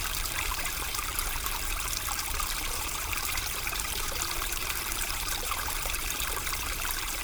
Court-St.-Étienne, Belgique - Ry Pirot stream
The very quiet Ry Pirot stream, flowing in a beautiful forest.
Court-St.-Étienne, Belgium, 12 January 2017